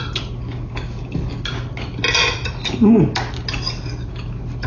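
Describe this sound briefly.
Cutlery clicking and scraping against a dish while eating: a scattered series of light clicks.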